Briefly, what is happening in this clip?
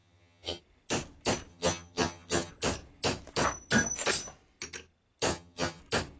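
Small hammer striking a steel punch set against the old handle in the axe head's eye, driving the handle out of the head.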